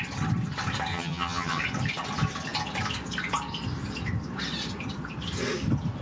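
Sewage water gurgling, sloshing and dripping in a flooded brick manhole chamber backed up by a blocked drain, with a drain-jetting hose submerged in it. The sound is irregular and uneven, with no steady hum.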